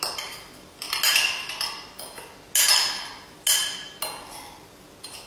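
Utensil clinking and scraping against a small bowl while a dry spice rub is stirred: separate sharp clinks, a few louder ones about a second apart among fainter taps.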